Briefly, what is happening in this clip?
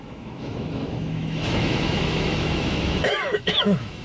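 Touchless Laserwash automatic car wash heard from inside the car: water spray and foam hitting the roof and glass, with the machine's steady low hum.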